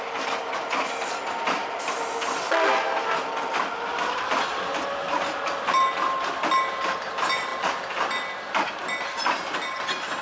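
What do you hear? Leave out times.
Freight cars rolling past on the rails, wheels clicking over rail joints.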